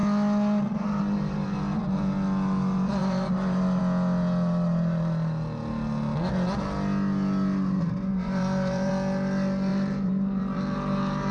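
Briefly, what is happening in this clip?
Honda Civic EK4's four-cylinder VTEC engine running hard at highway speed, heard from inside the cabin.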